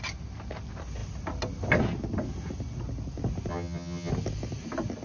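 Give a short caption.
Large slip-joint pliers clicking and scraping against a spin-on filter canister as the jaws are set and the filter is wrenched: a run of small metallic clicks.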